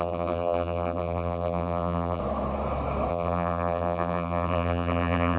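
Land Rover Discovery's engine running as a steady low drone while the vehicle pushes through water up to its bonnet, the drone growing a little louder about five seconds in.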